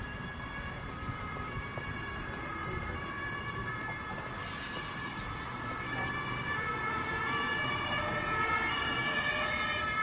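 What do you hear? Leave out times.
German emergency vehicles' two-tone sirens (Martinshorn) passing, several overlapping, each alternating between two pitches.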